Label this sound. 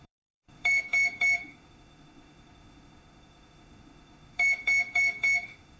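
ESC beeps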